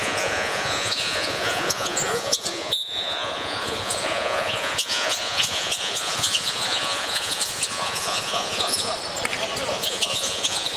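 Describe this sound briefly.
A basketball dribbling and bouncing on a hardwood gym floor during play, with a background of many voices from players and spectators, echoing in a large hall.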